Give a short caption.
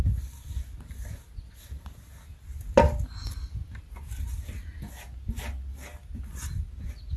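Hands scraping and wiping chopped leafy greens off a steel tray into a metal pot, light rubbing and clicks over a low rumble.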